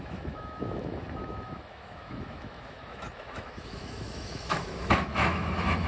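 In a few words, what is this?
snow plow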